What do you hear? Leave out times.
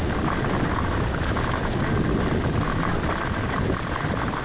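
Loud wind buffeting the microphone of a camera riding along on a mountain bike over a bumpy dirt track, with a constant scatter of small rattles and knocks from the ride.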